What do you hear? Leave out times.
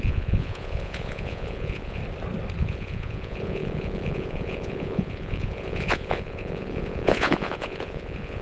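Off-road skateboard's air-filled wheels rolling over pavement, a steady rumble with a few sharp cracks and clicks as the board is towed along by a dog.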